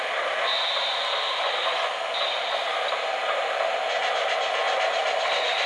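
O-gauge K-Line New York Central Hudson model steam locomotive running along three-rail track: a steady rolling rattle and whir, with a high thin tone that comes and goes a few times.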